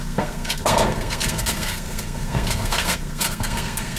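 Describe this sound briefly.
Clicks and knocks of an RV gas range's oven being worked by hand.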